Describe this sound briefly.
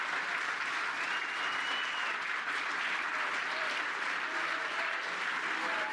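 Large audience applauding steadily, with scattered voices calling out and a whistle through the clapping.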